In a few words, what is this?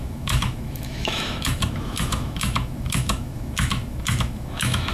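computer keyboard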